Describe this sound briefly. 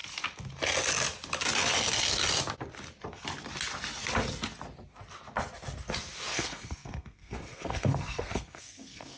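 Paper being handled and torn close to the microphone: rustling, small taps and clicks.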